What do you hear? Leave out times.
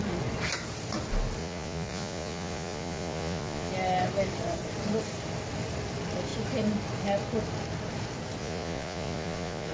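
Chicken sizzling as it is stir-fried in an aluminium wok, with a steel ladle stirring it and now and then scraping or knocking against the pan.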